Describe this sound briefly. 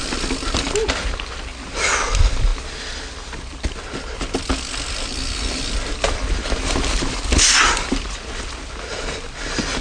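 Mountain bike rolling over dirt singletrack: steady tyre and trail rumble with wind on the camera microphone.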